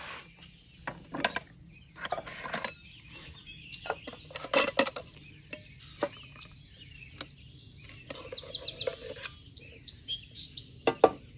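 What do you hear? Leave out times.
Songbirds chirping and singing in the background, broken by scattered sharp knocks and clicks of cooking gear being handled while the omelet is prepared.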